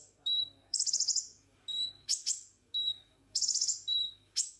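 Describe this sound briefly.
Male kolibri ninja sunbird singing hard.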